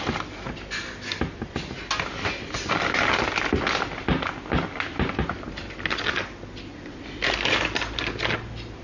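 A plastic food packet crinkling and rustling in the hands, with scattered light clicks and taps as pizza toppings are put onto a baking tray. The crinkling comes in patches, loudest about two and a half seconds in and again near the end.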